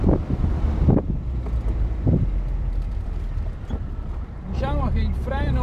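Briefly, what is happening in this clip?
1972 Alfa Romeo Spider 1600's twin-cam four-cylinder engine pulling on the move, its pitch climbing through the revs and dropping at each gear change.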